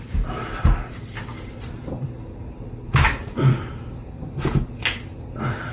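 Clicks and knocks of a Hi-Point 995TS carbine being handled and fitted into an MBS-95 bullpup stock, with one sharp loud click about three seconds in.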